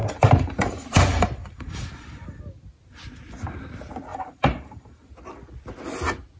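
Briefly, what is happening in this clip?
Hands and a small tool rubbing and scraping inside a robot vacuum's self-emptying dock, with a few sharp clicks and knocks.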